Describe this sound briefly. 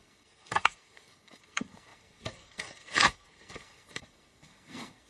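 Metal shovel blade scraping and digging into soil and snow in irregular sharp strokes.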